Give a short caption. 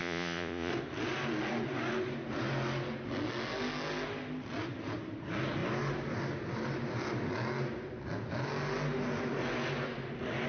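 Grave Digger monster truck's supercharged V8 revving hard, repeatedly rising and falling in pitch as the throttle is blipped during freestyle moves on the dirt.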